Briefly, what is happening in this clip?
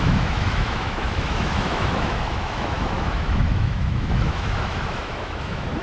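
Small waves washing in and out on a beach.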